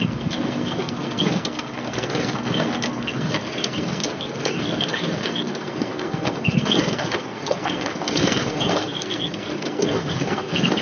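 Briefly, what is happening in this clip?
British bullfinches fluttering and hopping on and off a hand while feeding, with short, soft, faint calls and small clicks scattered throughout. A faint steady low hum runs underneath.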